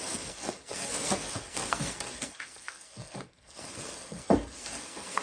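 Thin plastic shopping bags rustling and crinkling as groceries are pulled out of them, with small crackles throughout and one sharper knock about three-quarters of the way through.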